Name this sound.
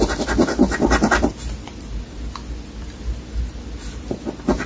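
scratch-off ticket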